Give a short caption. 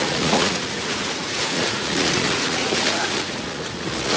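Pool water splashing and churning close to the microphone as a swimmer thrashes through it, with wind buffeting the microphone.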